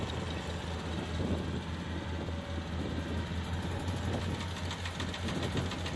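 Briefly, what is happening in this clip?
Kubota rice combine harvester running steadily as it cuts rice: a loud, even, low engine hum.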